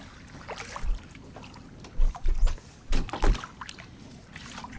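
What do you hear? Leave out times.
Wind buffeting the microphone in short gusts.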